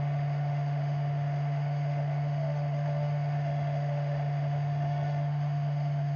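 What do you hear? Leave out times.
Onboard sound of a single-seater race car's engine running at near-constant revs under way, heard from the cockpit.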